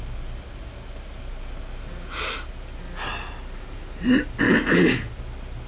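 A person close to the microphone coughs three times in quick succession, after a shorter breathy sound a couple of seconds earlier.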